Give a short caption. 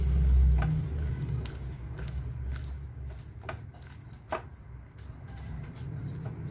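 Thick slime being kneaded and folded by hand in a glass bowl.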